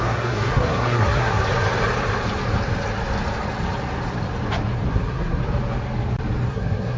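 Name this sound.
truck engine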